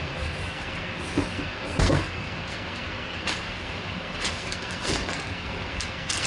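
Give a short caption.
Handling of a drawstring bag as a football sealed in a clear plastic bag is pulled out of it.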